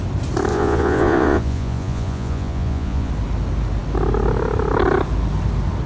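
A young hen, lying in a dust bath, gives two short calls, each about a second long: one about half a second in and another about four seconds in.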